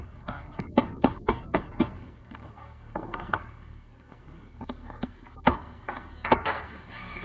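Hammer and mallet blows on sheet aluminum being hand-formed over a wooden forming block: sharp taps in irregular runs, several a second, with a short lull in the middle and the heaviest blows near the end.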